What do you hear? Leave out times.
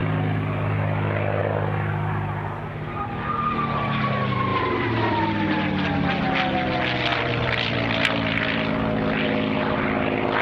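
P-51D Mustang's Rolls-Royce Merlin V-12 engine and propeller, droning steadily.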